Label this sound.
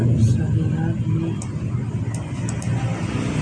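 road traffic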